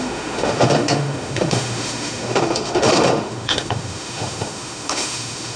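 Pieces of boiled chicken being dropped into a metal pot of oil and water with sautéed vegetables and pushed about with a spatula: scattered soft knocks and clicks against the pot, the loudest about two and a half seconds in, over a faint sizzle.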